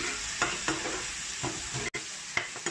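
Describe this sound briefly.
Chicken and onion masala sizzling in a nonstick frying pan, with a steady hiss.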